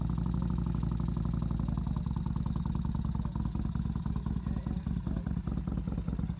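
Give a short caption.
Café-racer motorcycle with a large V-twin engine running just after a kick start: a steady idle.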